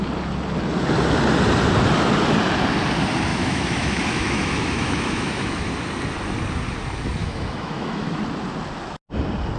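Sea waves breaking and washing up a pebble beach: a steady rushing surf that swells about two seconds in and slowly eases. The sound drops out for a moment near the end.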